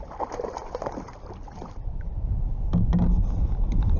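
Water splashing and lapping around a kayak as a hooked striped bass is brought in at the side, with short knocks from the boat. About three seconds in, a louder low rumble comes onto the microphone.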